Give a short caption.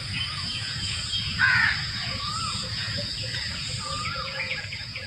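Birds calling in the trees.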